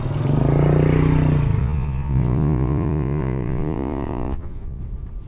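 Honda X-ADV 750's parallel-twin engine pulling under throttle. Its note climbs in pitch, dips and rises again twice, then drops away suddenly about three-quarters of the way in.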